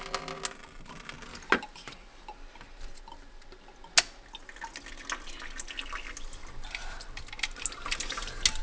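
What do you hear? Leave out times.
Water trickling and dripping into a plastic bucket from the under-sink plumbing as the supply line is taken off the valve, with several sharp clicks from the wrench and metal fittings.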